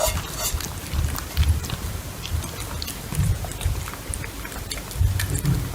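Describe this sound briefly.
Cats eating from their bowls: faint, irregular chewing and crunching clicks, with soft low thumps in between.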